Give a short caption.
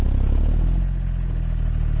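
Diesel engine of a muck cart running steadily under way, its note easing briefly a couple of times.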